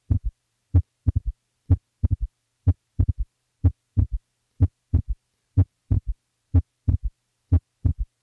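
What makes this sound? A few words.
heartbeat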